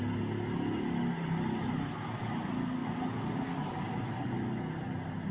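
A motor vehicle's engine running steadily, a low, even hum.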